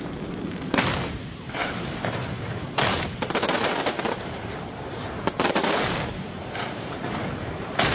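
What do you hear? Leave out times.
Fireworks going off in a continuous dense crackle and rumble.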